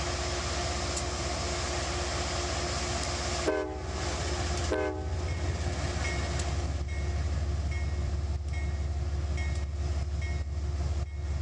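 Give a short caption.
Amtrak GE Genesis P32AC-DM diesel locomotive running close by as the train pulls out.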